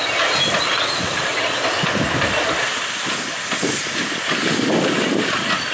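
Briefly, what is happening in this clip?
SNCF 140 C class 2-8-0 steam locomotive hauling a train of goods wagons, its exhaust beats and the wagons clattering over the rail joints in an uneven rumble.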